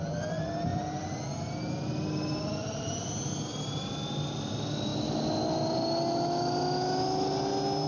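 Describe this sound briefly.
Electric 450-size RC helicopter spooling up with weighted Smartmodel scale blades on a flybarless head.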